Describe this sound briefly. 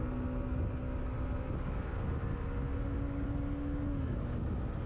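Yamaha MT15's single-cylinder engine under way.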